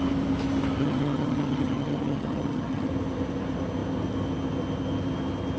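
Grundig front-loading washing machine spinning its drum at a steady speed, a constant motor hum over an even rushing noise. The load of towels is slightly out of balance, so the machine wobbles a little as it spins.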